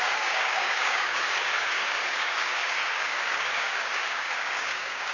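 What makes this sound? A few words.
applause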